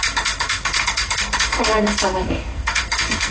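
A fast, even run of small clicks, like keys or buttons being pressed in quick succession, stopping about two seconds in for a short vocal sound, then a few more clicks before it goes quiet.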